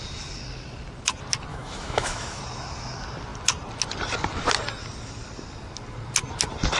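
Scattered sharp clicks and light taps from handling a fishing rod and spinning reel, about eight at irregular intervals, over a faint hiss.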